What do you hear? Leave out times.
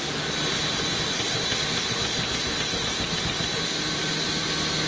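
Countertop blender motor blending a thick green smoothie with frozen fruit.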